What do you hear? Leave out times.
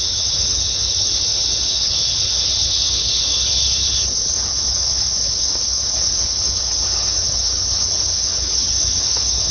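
A loud, steady, high-pitched chorus of insects from the surrounding forest, with a low rumble underneath.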